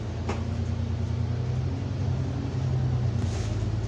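Alexander Dennis Enviro400 (E40D Euro 6) diesel bus heard from inside the passenger saloon while under way: a steady low engine and driveline drone that grows slightly louder. A short click sounds about half a second in.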